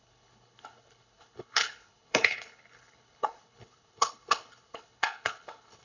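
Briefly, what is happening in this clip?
A small plastic Play-Doh tub and its snap-on lid being handled.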